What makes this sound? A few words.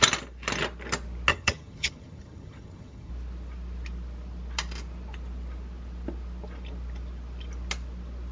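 pouring over ice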